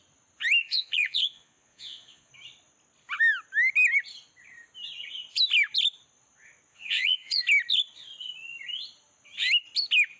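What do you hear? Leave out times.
Black-bellied form of the Oriental magpie-robin (kacer dada hitam) singing on and on.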